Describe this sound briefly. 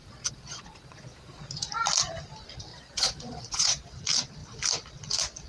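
Close-up mouth sounds of eating crisp raw winged bean.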